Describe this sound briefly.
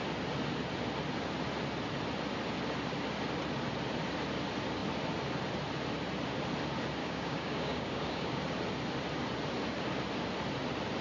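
Steady rushing airflow noise on an airliner's flight deck in cruise, even and unchanging throughout.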